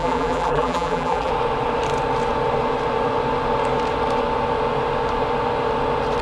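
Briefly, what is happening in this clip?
Steady hum of workbench equipment with a constant whine, and a few faint clicks of small plastic parts being handled.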